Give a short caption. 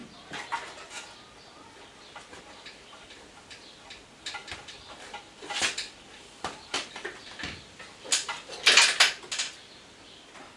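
Scattered metallic clicks, clinks and knocks of hand tools and parts being worked in a car's engine bay.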